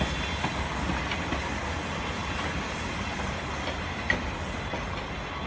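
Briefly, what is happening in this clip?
C58-class steam locomotive C58 239 running light at low speed past and away, a steady low rumble of the engine rolling on the rails with occasional sharp clicks.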